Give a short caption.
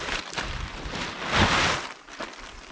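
Lightweight nylon tent being unrolled and shaken out over the forest floor.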